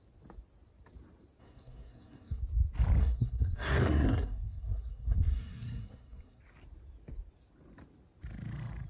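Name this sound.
pony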